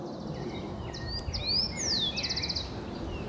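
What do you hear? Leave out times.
Several songbirds calling in the trees: a busy mix of short whistled notes sliding up and down, with a few quick trills. Under them runs a steady low rumbling noise.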